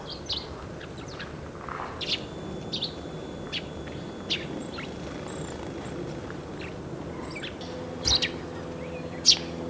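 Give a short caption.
Eurasian tree sparrows calling.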